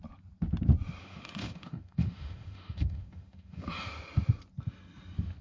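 Hands working a seacock fitting and hose down inside a boat's locker: irregular knocks and bumps of the hardware, with a couple of longer hissing rustles about one and four seconds in.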